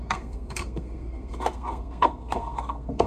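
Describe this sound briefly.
A few light clicks and taps, scattered irregularly, from plastic spice containers, lids and measuring cups being handled on a kitchen counter.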